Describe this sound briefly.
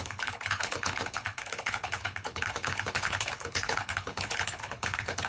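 Fast, continuous touch-typing on an Apple Extended Keyboard II with salmon Alps SKCM switches and Apple Alps keycaps: a dense stream of keystrokes with a few brief pauses.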